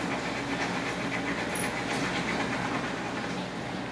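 Wax crayon scrubbing back and forth on a paper worksheet, a faint, continuous scratchy rubbing.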